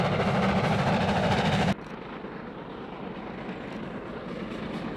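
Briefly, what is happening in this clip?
Steam locomotive hauling a passenger train at speed, its exhaust beating rapidly and loudly.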